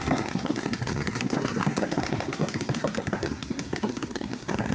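Several paintball markers firing rapidly and overlapping, a dense, continuous stream of sharp pops.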